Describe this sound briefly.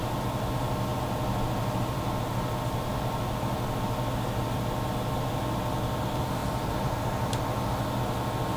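Steady low hum with a faint constant tone over a noise bed, like a fan or appliance running in a small room.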